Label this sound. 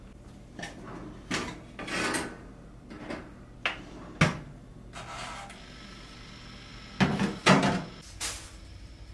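plastic bag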